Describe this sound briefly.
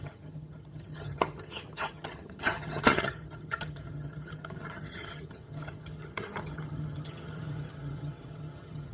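Plastic blister and cardboard backing card of a Hot Wheels package being torn and peeled apart by hand.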